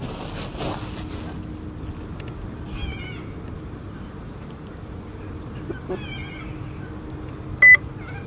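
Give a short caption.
White Swiss Shepherd puppies making small high whimpers.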